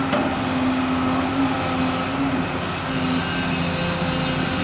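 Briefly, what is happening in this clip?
Volvo excavator's diesel engine running steadily under work.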